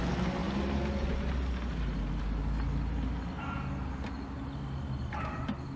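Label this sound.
vehicle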